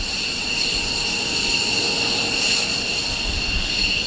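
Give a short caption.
F-15 fighter jets' twin turbofan engines running at taxi power as the jets taxi by.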